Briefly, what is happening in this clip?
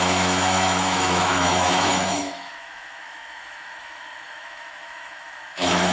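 Milling machine running.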